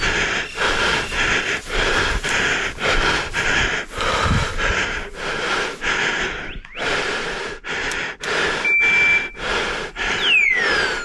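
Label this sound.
footsteps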